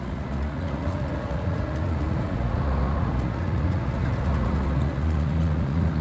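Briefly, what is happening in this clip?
Scania-engined Enviro 400 double-decker bus heard from the passenger saloon while driving: a steady low diesel drone, with a whine that rises in pitch several times as the bus accelerates through its gears.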